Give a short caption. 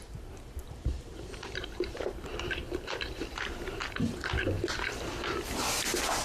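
A man eating a mouthful close to the microphone.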